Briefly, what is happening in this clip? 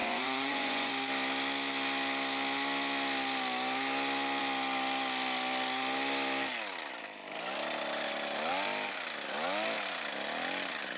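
Small petrol engine of a homemade walk-behind grass mower running fast and steadily.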